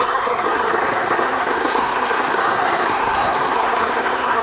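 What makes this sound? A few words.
RC truck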